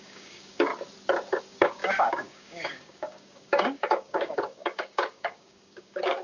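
Metal ladle scraping and knocking against a steel wok while stirring sambal paste as it fries, with a low sizzle. The strokes are quick and irregular, bunched in runs, over a steady low hum from the kitchen range.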